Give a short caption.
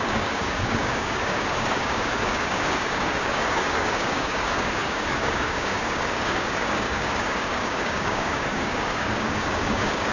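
Steady rain falling, an even hiss of many drops.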